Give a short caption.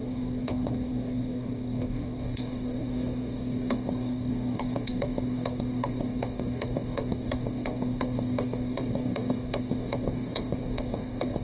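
GQ GMC-500 Geiger counter clicking.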